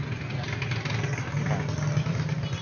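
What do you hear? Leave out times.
Steady low engine rumble of road vehicles, motorcycles among them, at a level crossing.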